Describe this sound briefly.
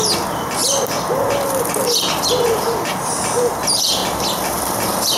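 House sparrows chirping busily, many short high chirps throughout.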